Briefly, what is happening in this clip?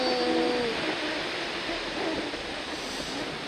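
Steady rush of wind and breaking surf on an open, windy shoreline, with wind noise on the microphone.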